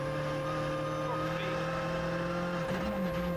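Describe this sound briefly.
Skoda Fabia R5 rally car's turbocharged 1.6-litre four-cylinder engine heard from inside the cockpit, holding steady revs through a corner.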